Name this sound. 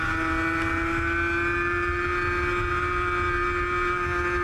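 ATV engine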